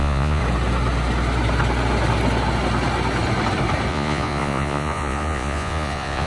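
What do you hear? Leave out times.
Heavy diesel earthmoving machinery running steadily, a deep low engine hum under a continuous rough mechanical noise. The low note shifts in strength a few times.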